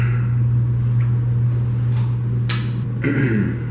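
A steady low hum, with one sharp click about two and a half seconds in and a brief faint voice near the end.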